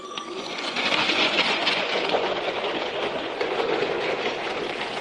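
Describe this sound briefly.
Lego City high-speed passenger train (60051) running on plastic Lego track.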